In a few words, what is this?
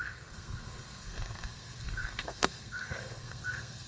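bird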